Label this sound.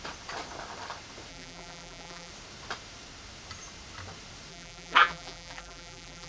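dog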